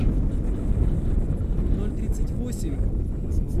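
Wind buffeting the microphone, a steady loud low rumble, with a few brief snatches of a man's voice near the end.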